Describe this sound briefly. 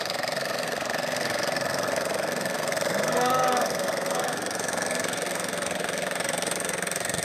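Motorboat engine running steadily with a knocking drone.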